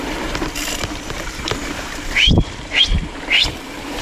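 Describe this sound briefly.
Trek Supercaliber mountain bike rolling over a rough grassy track.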